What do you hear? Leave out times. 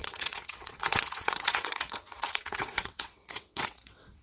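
Foil Magic.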